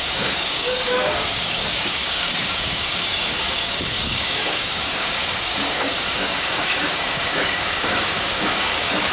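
BR Standard Class 9F steam locomotive 92134 hissing steadily with steam as it hauls the train slowly out along the curve, heard from a carriage window along with the running of the coaches on the rails.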